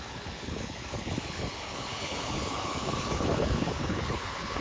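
Jet airliner engines whining steadily at taxi power, a high steady tone over a wide rushing hiss that swells a little past the middle. Gusty wind rumbles on the microphone underneath.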